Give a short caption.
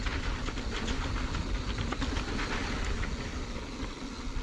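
Mountain bike descending a rough dirt trail at speed: steady wind rush buffeting the camera microphone and knobby tyres rolling on dirt, with scattered clattering knocks as the bike goes over bumps.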